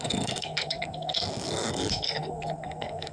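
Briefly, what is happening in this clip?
Glass nail polish bottle handled and its screw cap twisted off: sharp clicks as the bottle knocks against the tray and the other bottles, and two spells of gritty scraping as the cap turns on the glass neck.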